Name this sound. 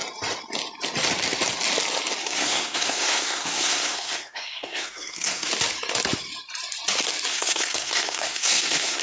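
frying pan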